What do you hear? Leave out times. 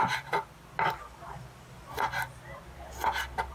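Small blue-handled knife cutting tomatoes on a wooden board.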